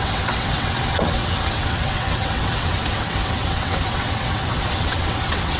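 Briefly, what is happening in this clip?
Chopped onions and garlic sizzling steadily in oil in a frying pan.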